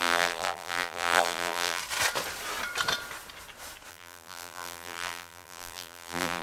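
Handling noise as a propane hose is hooked up between a propane tank and a portable heater: rustling and scraping with small metallic clinks from the hose fittings and tank valve, the loudest near the start and about one and a half seconds in.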